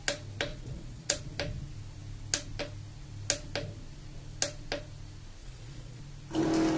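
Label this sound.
soap dispenser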